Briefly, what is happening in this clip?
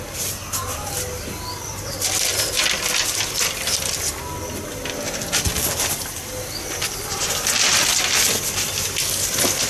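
Cut paper stencil sheets rustling and crackling as they are handled and peeled off a spray-painted board.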